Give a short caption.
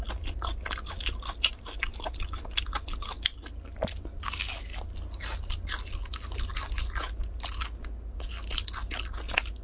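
Close-up biting and chewing of a crisp-crusted cake, the crust crunching in many sharp crackles, over a low steady hum.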